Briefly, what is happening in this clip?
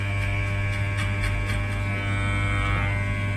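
Electric hair clipper running with a steady hum and faint ticks as it cuts short hair, its blade lever set to 0.5, blending the line of a fade.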